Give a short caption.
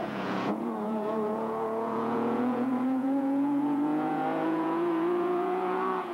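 Rally car engines at full throttle on a tarmac stage, revving hard up through the gears and backing off for corners as the cars pass one after another.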